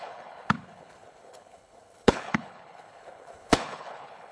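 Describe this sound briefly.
World Class Fireworks 'America's Pastime' multi-shot firework cake firing shot after shot.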